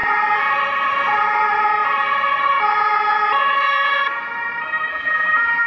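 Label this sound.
siren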